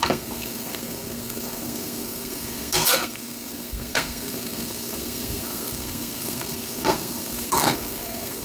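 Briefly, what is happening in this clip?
Flat fish balls and kikiam deep-frying in oil in a metal wok with a steady sizzle.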